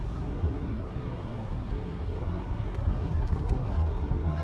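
1980s Aston Martin V8's 5.3-litre V8 engine running steadily on the move, heard from inside the cabin, growing slightly louder near the end.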